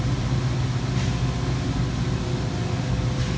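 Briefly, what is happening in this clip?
Industrial machinery in a thermoforming plant running.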